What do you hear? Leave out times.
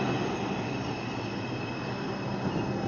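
R142 New York City subway train rolling along the platform: steady wheel-on-rail and running noise with a thin, steady high-pitched whine over it.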